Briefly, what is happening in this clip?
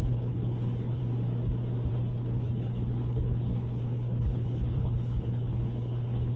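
Steady low hum and hiss from a home security camera's night recording of an empty room.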